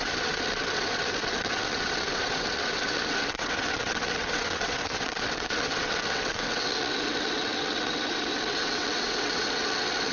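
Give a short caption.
Onboard sound of an RC model jet in flight: a steady motor whine over rushing air.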